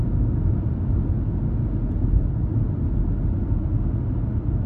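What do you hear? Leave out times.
Car driving steadily on a highway, heard from inside the car: a constant low rumble of tyre and engine noise.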